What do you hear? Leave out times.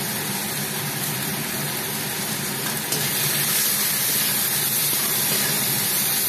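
Chopped tomato and onion with turmeric and salt sizzling in oil in a wok, stirred with a spatula.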